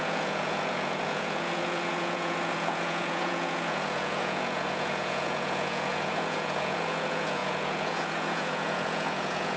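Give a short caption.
Bull HD 60 Smart backhoe loader's 60 hp diesel engine running steadily while the backhoe digs.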